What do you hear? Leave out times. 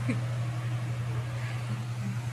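Electric pedestal fan running with a steady low motor hum and rush of air.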